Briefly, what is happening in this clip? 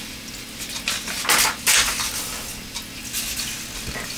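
Pages of a thick paper catalog being turned.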